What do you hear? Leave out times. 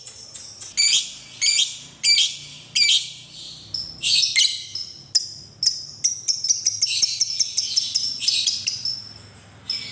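A caged lovebird chattering in bursts of rapid, shrill notes, sometimes strung into longer unbroken runs of fast chatter. This is the long chattering call that Indonesian keepers call 'ngekek'.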